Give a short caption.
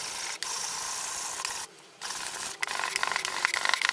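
Hand sanding with 180-grit sandpaper, rubbed back and forth over the curved surface of a 3D-printed speaker enclosure to smooth away its print layer lines. The result is a faint, continuous scratchy hiss.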